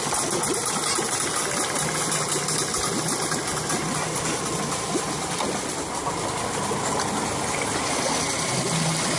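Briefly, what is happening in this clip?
Boat's outboard motor idling steadily.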